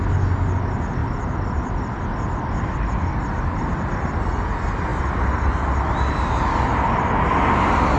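Outdoor rumble and wind noise on the microphone, with the buzz of a ducted FPV cinewhoop drone's motors that grows a little louder about seven seconds in.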